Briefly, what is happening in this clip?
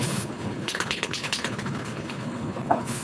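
Aerosol spray can hissing.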